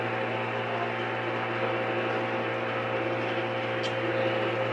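Steady electrical hum with a constant hiss, and a faint click about three and a half seconds in as the compressor's metal piston parts are handled.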